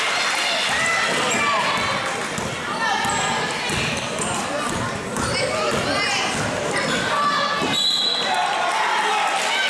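Basketball bouncing on a hardwood gym floor during live play, under shouting voices of players and spectators echoing in a gymnasium.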